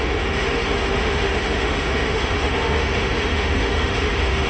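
An engine idling steadily, a continuous low drone.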